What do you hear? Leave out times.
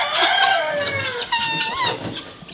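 Farmyard poultry calling: a string of short clucks and calls.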